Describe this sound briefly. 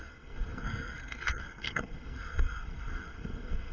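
Irregular light clicks and knocks, about half a dozen, over a low rumble of handling and wind on a body-worn microphone.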